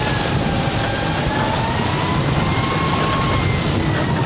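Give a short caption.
Small utility vehicle driving across a grass field: a steady low rumble with a thin whine that slowly rises and falls in pitch as its speed changes, with wind over the microphone.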